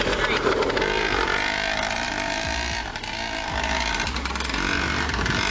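2005 Yamaha PW80's small two-stroke single-cylinder engine revving as the bike is ridden, through an FMF Fatty pipe and Powercore 2 silencer. The throttle eases off briefly about two and a half seconds in, then the engine picks back up.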